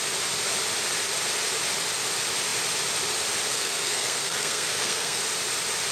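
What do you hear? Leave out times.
Mountain stream rushing over boulders and small cascades: a steady, loud rush of white water.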